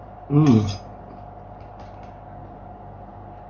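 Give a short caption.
A large knife cutting through baked pizza crust on a wooden board, with small scraping clicks of knife and fork against the board and metal tray.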